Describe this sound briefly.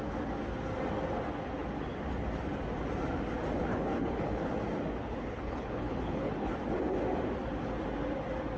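Interior running noise of a JR E231 series 1000-subseries electric commuter train at speed: a steady rumble of wheels on rail heard inside the passenger car.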